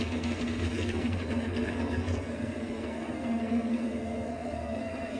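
Delta 3D printer running a print: stepper motors whirring steadily as the hot end travels around the print, over a constant low hum.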